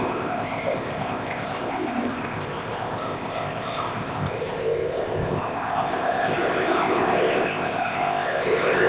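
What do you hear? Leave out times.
Football stadium crowd of many voices talking and calling at once.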